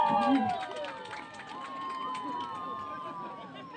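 A group of people calling out long, drawn-out shouts together in overlapping voices, loudest in the first second and then dying down, with scattered sharp claps or knocks.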